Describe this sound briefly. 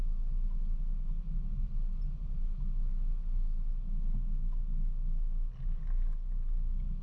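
Jeep Wrangler YJ driving slowly along a muddy off-road trail: a steady low rumble of engine and drivetrain, heard from the hood.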